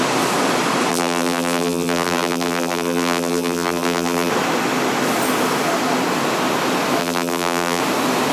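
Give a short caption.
Hong Kong double-decker tram on its street track with traffic around it: a steady rushing noise of running and street sound.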